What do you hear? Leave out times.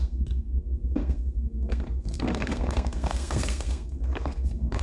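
Diapers and their plastic package being handled, crinkling and crackling.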